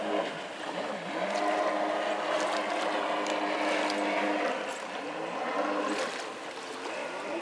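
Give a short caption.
Kawasaki X2 personal watercraft's two-stroke engine running at speed, its pitch rising and falling as the throttle changes, over a steady rushing noise.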